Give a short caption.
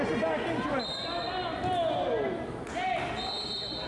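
Crowd of spectators and coaches shouting over one another in a large gym during a wrestling bout.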